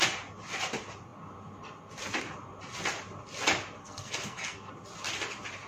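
Thin Bible pages being leafed through by hand: a series of about seven short, faint paper rustles, a few every second or two.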